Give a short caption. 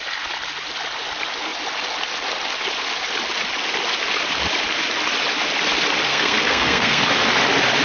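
Water gushing out through the open door of a front-loading washing machine filled to the brim and splashing onto stone steps, dying away to a trickle and a few drips.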